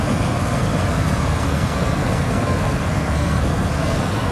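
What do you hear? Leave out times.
Combine harvester running: a loud, steady drone of engine and machinery that holds unchanged throughout.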